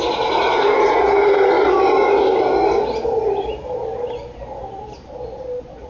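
Mantled howler monkey howling: one long call that swells over about two seconds and fades away by about three and a half seconds in, with small birds chirping.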